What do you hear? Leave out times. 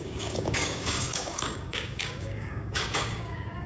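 Light clicks and taps of tableware being handled.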